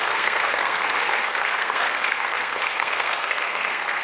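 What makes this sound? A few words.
audience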